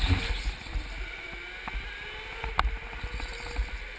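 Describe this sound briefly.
Go-kart motor whining, its pitch rising again and again as the kart accelerates out of each corner, over a steady low rumble from the kart running on the track.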